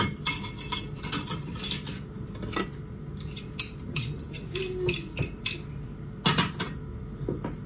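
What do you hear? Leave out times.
Cutlery and dishes clinking and clattering in irregular knocks over a steady low hum.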